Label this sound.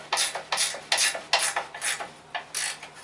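hand tools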